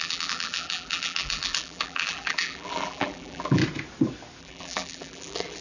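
Hot glue gun's trigger feed clicking rapidly, about a dozen clicks a second for two seconds, as glue is pushed out. A few scattered clicks and two soft knocks follow.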